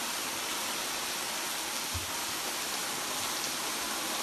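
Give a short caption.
Water pouring steadily from a leaking ceiling and splashing onto a flooded tile floor.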